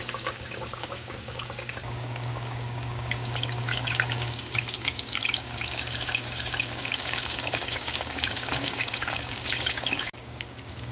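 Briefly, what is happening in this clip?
Breaded pork cutlets (cheese tonkatsu) shallow-frying in hot oil, a dense steady crackle and sizzle.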